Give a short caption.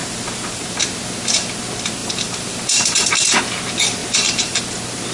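Irregular small clicks, taps and short rattles of hands handling 3D printer frame parts, cables and small hardware.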